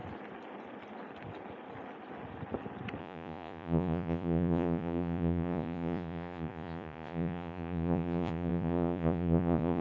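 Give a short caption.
Wind buffeting the microphone while a mountain bike is ridden over cracked pavement, with tyre rumble underneath.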